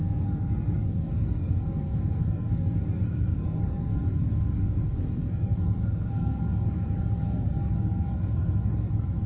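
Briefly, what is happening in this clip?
Cabin noise inside a Boeing 777-300ER: a steady, loud low rumble from its GE90-115B engines and the airflow, with faint steady engine tones above it.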